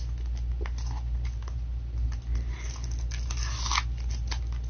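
Plastic shrink wrap on a boxed CD album crinkling and tearing in short, faint rustles as the album is handled, with a louder rasp about four seconds in and a sharp click just after five.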